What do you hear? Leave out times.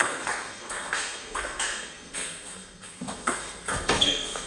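Table tennis ball clicking back and forth off rackets and the table in fast rallies.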